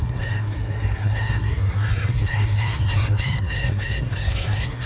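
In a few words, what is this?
gull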